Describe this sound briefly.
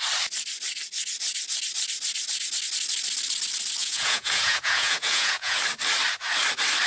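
Gloved hand scrubbing the rusted steel blade of a crosscut saw with wet pit sand to scour off the rust.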